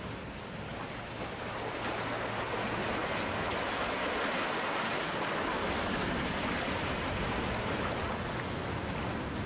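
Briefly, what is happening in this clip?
Steady rushing noise of air and engine from an aircraft in flight, with a low hum underneath.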